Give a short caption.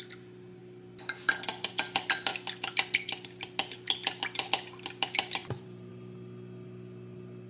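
Kitchen prep sounds of utensils and glassware clinking.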